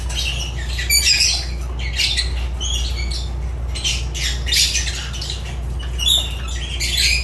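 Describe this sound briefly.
Fischer's lovebirds chirping: a busy, irregular stream of short, shrill high-pitched calls, some louder than others, over a steady low hum.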